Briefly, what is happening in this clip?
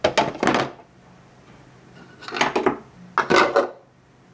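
Hard plastic toy pots, pans and bowls knocking and clattering as they are set into a plastic storage bin, in scattered clusters of knocks with pauses between, over a faint steady low hum.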